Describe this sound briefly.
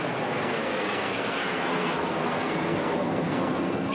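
Kawasaki T-4 jet trainer flying past overhead.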